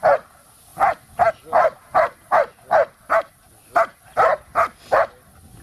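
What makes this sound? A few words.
dog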